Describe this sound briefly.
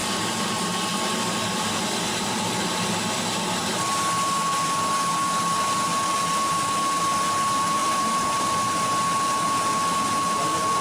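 Homemade vacuum cleaner, a 12 V DC exhaust fan pulling air through a hose into a plastic jar, running steadily.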